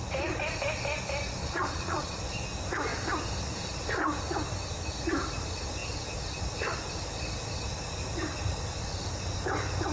組合屋生態池, 埔里鎮桃米里 - Frogs chirping
Ecological pool, Frogs chirping
Zoom H2n MS+XY